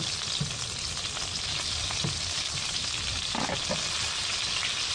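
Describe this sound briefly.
Egg-battered king oyster mushroom slices shallow-frying in plenty of oil, crackling and sizzling.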